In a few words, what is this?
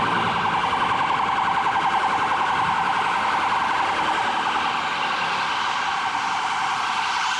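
siren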